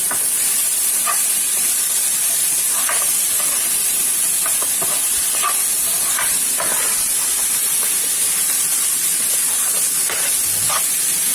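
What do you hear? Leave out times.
Shredded vegetable filling sizzling as it is stir-fried in a nonstick frying pan, a spatula stirring through it with irregular light clicks and scrapes against the pan.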